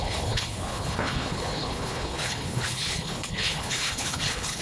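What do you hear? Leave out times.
Clatter of kitchen utensils and dishes at a food stall: many sharp clicks and knocks over a steady background din.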